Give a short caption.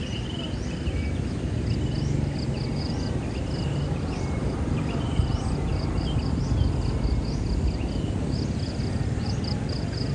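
Insects chirping in a steady, fast pulsing pattern, with scattered shorter chirps and a low steady rumble underneath.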